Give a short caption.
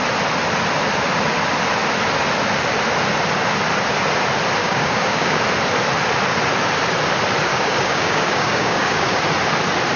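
Water rushing and splashing over rocks in a small cascade, a steady, unbroken rush.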